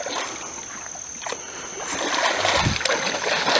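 A dog wading through shallow water, its legs sloshing and splashing, louder from about halfway in.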